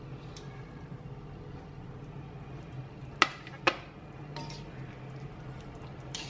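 A plastic plate set down on a tiled kitchen counter: two sharp clacks about half a second apart, over a steady low hum.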